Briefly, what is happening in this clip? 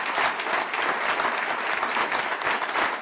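A roomful of people applauding, loud and steady, a dense wash of many hands clapping.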